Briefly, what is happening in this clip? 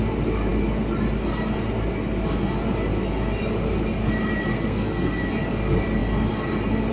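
Asphalt paver finisher's diesel engine running steadily, a constant low drone. A few faint short high chirps sound over it.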